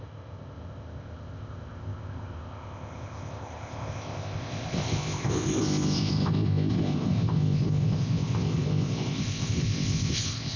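Südostbahn (SOB) Stadler FLIRT electric train passing close by: wheels rumbling on the rails with a steady low hum from the traction equipment, growing louder as it approaches and loud for about five seconds. The sound cuts off suddenly near the end.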